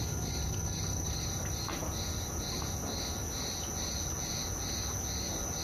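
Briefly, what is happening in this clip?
Loud, steady insect chirping, a continuous high trill with a regular pulse, over the low hum of a screw oil press's electric motor and gear reducer running while it presses safflower seed.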